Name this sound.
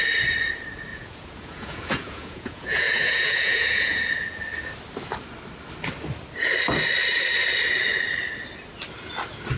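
breathing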